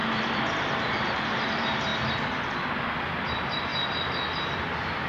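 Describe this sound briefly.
Small birds chirping in groups of quick high calls, over a steady outdoor background noise.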